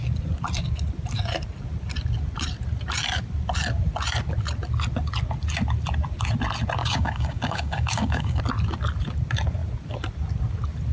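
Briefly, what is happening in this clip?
Siberian husky chewing and crunching a wedge of watermelon rind: a run of irregular crisp crunches.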